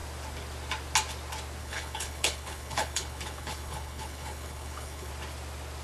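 A run of light, irregular clicks and ticks from guitar strings being handled at the locking tuners on the headstock, over a steady low electrical hum.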